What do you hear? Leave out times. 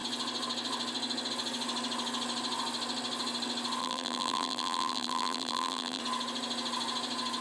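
Wood lathe running steadily, spinning a spalted pecan bottle-stopper blank while a chisel cuts beads into it: a steady hum under a loud hiss.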